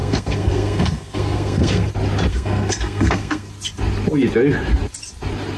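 Handling of a plastic dechlorinator filter housing and cartridge: scattered light clicks and knocks over a steady low hum, with a brief mumbled voice about four and a half seconds in.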